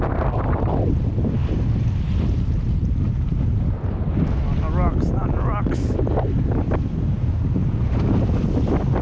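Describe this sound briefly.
Strong wind buffeting the microphone in a steady low rumble, over waves surging and breaking against rocks.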